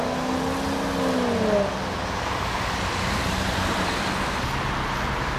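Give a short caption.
Sports car engines accelerating away one after another, each exhaust note rising in pitch.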